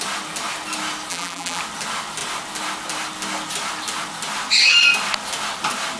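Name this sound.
parrot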